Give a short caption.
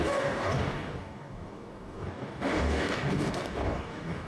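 A dancer's feet and hands thudding on a studio dance floor, irregular thuds at uneven intervals with scuffing and sliding noises between them.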